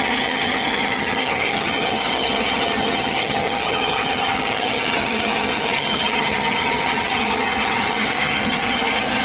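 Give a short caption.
Leaf blower running steadily: a constant rush of air with a faint steady whine on top.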